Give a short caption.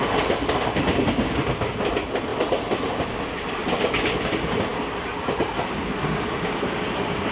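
Wheels of an ICF passenger coach running over the rails at speed, heard from inside the coach.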